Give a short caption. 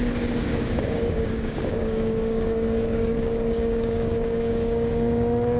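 Suzuki GSX-R 600's inline-four engine running with loud pipes while riding.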